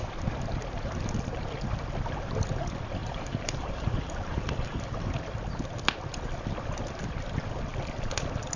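Wood campfire crackling, with a few sharp pops at irregular intervals, over a steady low rush of river water and wind on the microphone.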